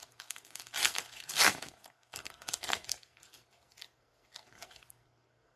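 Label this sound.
card wrapper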